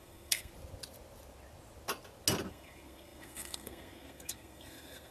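A few light, separate clicks and taps of pliers and stainless steel wire against the metal of a small electric lead-melting pot as the wire is worked around it. The loudest tap comes about two seconds in.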